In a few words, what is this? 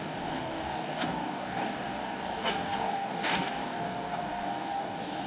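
tractor engine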